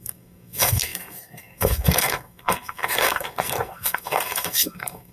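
Paper pages of a picture book rustling and crinkling as they are handled and turned, in a string of short, irregular papery bursts starting about a second in.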